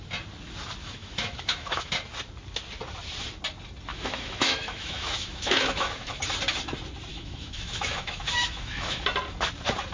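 Sheet-metal stovepipe sections being handled and fitted onto a woodstove: scattered metal clicks, scrapes and brief squeaks, over a steady low rumble.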